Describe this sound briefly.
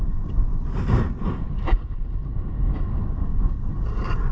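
A 150 hp outboard motor running steadily at trolling speed, a low rumble with a steady whine, under wind and water noise.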